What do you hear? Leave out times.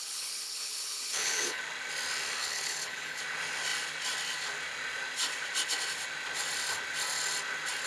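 Wood lathe turning a dark hardwood box while a hand-held turning tool cuts into the spinning piece, giving a steady hiss of shavings coming off.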